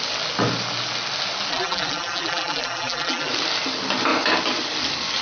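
Prawn and vegetable curry sizzling steadily in an open non-stick kadai on a low flame, with a single knock about half a second in. About four seconds in, a spatula scrapes and stirs through the pan.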